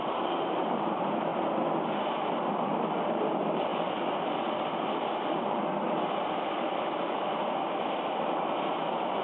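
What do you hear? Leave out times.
Radio-controlled model vehicles running: a continuous, even mechanical drone that holds steady without pauses.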